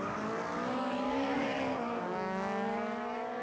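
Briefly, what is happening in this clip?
Drag-racing car engines accelerating flat out through the gears: each run's pitch climbs steadily.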